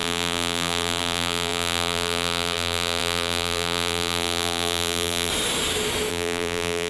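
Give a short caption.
Airbus A380's Rolls-Royce Trent 900 turbofans running at taxi power as the aircraft rolls past close by: a steady jet rush with a held whine.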